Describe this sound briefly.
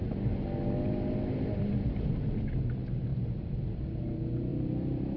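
Ford Focus RS's turbocharged 2.3-litre four-cylinder engine pulling hard and backing off again and again through an autocross cone course, its pitch rising under acceleration and dropping back several times, heard from inside the cabin.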